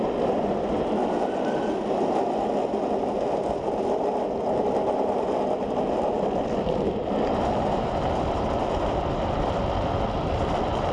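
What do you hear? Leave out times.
Steady rush of wind and tyre noise from an unpowered speed trike coasting fast down an asphalt road.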